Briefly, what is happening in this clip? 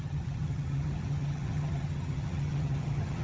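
Light aircraft's engine running steadily, heard from inside the cabin as a constant low drone.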